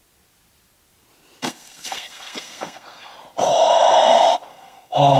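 A man's pained breathing and vocal reactions during a deep gua sha massage of his bicep: a loud breathy gasp about two thirds of the way through, then a short voiced groan falling in pitch near the end.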